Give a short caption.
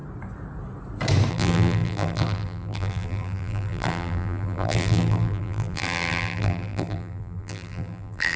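Separate clicks, clacks and clunks of a hand-lever 50 mm square button badge press being loaded and worked, with its metal badge shells and pin backs being handled.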